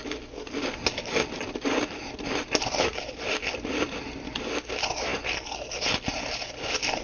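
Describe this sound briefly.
Biting and chewing chunks of fluffy humidifier frost: dense, irregular crunching with many small crackles.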